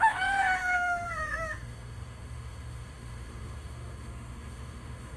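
A rooster crowing once: a couple of short notes run into one long, slightly falling held note lasting about two seconds.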